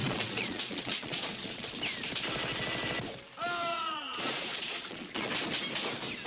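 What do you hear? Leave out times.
Sustained rapid automatic gunfire from several weapons in a film battle sequence, dense and continuous with brief lulls.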